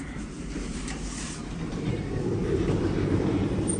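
Otis traction lift car travelling down: a steady running rumble that grows louder in the second half, with a short hiss about a second in.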